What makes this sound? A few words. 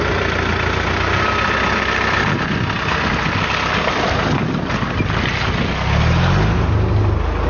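vehicle engine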